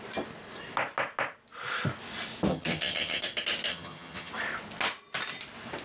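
Hard objects knocking and clinking: a few separate sharp knocks, then a quick run of about eight taps in a second, then one loud clink with a brief high ring near the end.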